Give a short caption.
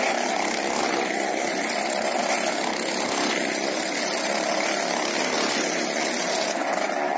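Motorcycle engine running hard as it rides round the vertical wooden wall of a well-of-death drum, a loud unbroken engine sound echoing in the enclosure.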